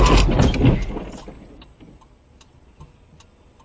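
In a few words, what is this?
car crash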